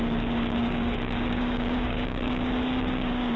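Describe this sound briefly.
Engine of a Berta VW historic Formula 3 car at near-steady high revs, heard from on board the car. Its pitch steps down slightly a few times early on.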